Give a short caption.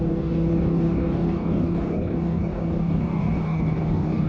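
Honda CX650 motorcycle under way, its V-twin engine running with a strong transmission whine.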